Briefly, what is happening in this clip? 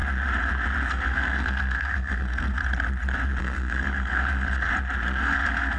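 Off-road race vehicle's engine running steadily at speed on a dirt course, heard from onboard as one continuous loud drone.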